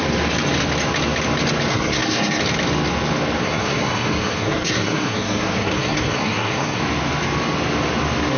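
Rapid metallic rattling and clicking for about two seconds, starting about half a second in, as an air-conditioner condenser fan motor is worked out of its metal mounting bracket. A single sharp knock follows about four and a half seconds in, over a steady machinery hum.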